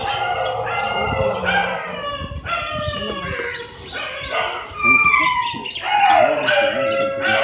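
A dog crying: a steady run of high yelps and whines, each falling in pitch, growing louder, with longer drawn-out falling whines in the last three seconds.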